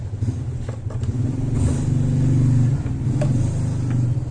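A motor vehicle engine running, its low tone swelling in loudness through the middle and easing off again, with a sharp click about three and a half seconds in.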